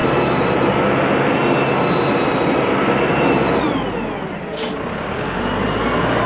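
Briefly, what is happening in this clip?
Wheel loader's diesel engine running with a steady mechanical whine over it.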